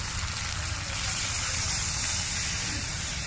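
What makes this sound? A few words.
sizzling pan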